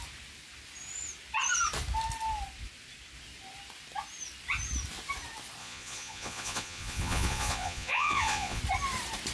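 Several short, high-pitched whimpering animal cries, some sliding down in pitch, with the loudest about one and a half and eight seconds in. Near the end comes a low scuffling flurry as two roosters spar with wings spread.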